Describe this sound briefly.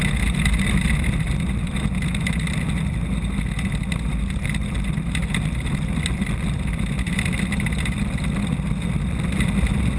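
Steady low rumble of a land yacht rolling over cracked, dry lakebed, picked up through a camera fixed to its wooden hull and mixed with wind on the microphone.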